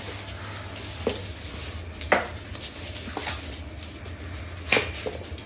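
Small dogs' claws pattering and skittering on a laminate floor as they play, with a few short, sharp taps and knocks scattered through.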